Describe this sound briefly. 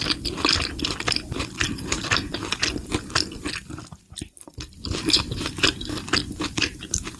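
Close-miked chewing of grilled Hanwoo tomahawk steak: wet mouth sounds and small clicks as mouthfuls of meat are chewed, broken by short pauses between bites.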